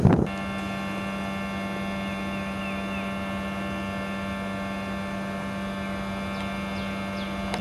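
Steady electrical hum with a strong low tone and many evenly spaced overtones. It starts abruptly under half a second in, cutting off a short burst of wind noise on the microphone, and a few faint chirps sound over it.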